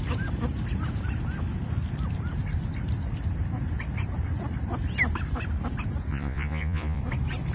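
Ducks and geese calling: many short quacks and honks scattered throughout, over a steady low rumble.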